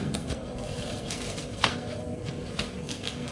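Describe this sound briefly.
Handling noises from a leather handbag: scattered light clicks of its metal hardware and short rustles of plastic wrap as its shoulder strap is pulled out.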